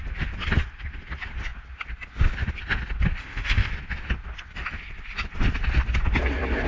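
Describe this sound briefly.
Rustling and handling noise of a neoprene wetsuit being pulled on, with heavy breathing, a steady low rumble and scattered sharp knocks and clicks.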